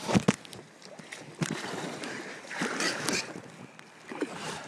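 A kayak on the water: splashing and sloshing, broken by several irregular knocks, typical of paddle strokes and the paddle striking the boat.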